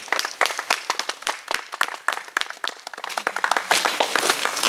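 Scattered hand clapping from a small group of people, thinning to a few single claps in the middle and picking up again near the end.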